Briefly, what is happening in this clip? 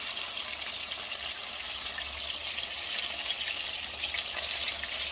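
Chicken wings deep-frying in hot oil in an enamel Dutch oven pot, a steady sizzle.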